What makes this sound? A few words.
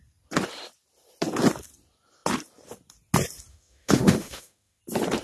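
footsteps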